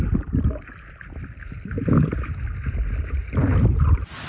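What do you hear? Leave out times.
Water gurgling and sloshing, muffled as heard through an underwater camera's housing, with irregular low surges of water rushing past.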